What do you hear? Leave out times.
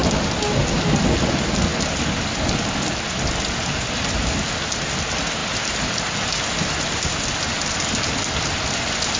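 Steady hiss of moving water, like an aquarium filter or pump.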